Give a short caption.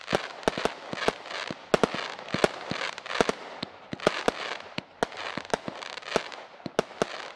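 A 'Fighting Rooster' consumer firework cake firing.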